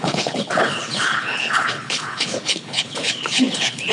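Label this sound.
dog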